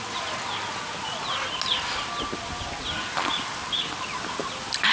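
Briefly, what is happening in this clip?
Chickens clucking faintly in a quiet background, with a few soft clicks.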